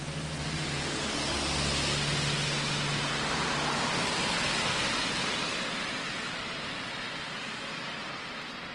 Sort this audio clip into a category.
Sound effects > Other